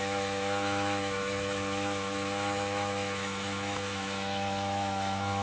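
Motorized pesticide sprayer running steadily: a constant machine hum with the hiss of chemical mist spraying from the nozzle.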